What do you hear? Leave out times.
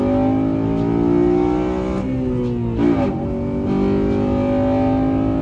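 Honda Civic Si's four-cylinder engine heard from inside the cabin, accelerating through the gears.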